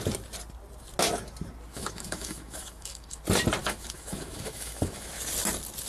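A fabric drawstring stuff sack rustling and crinkling as gear is pulled out of it. Three sharp knocks, about one, three and five seconds in, as items are set down on a plastic folding table.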